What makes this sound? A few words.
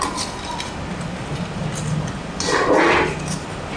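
banknote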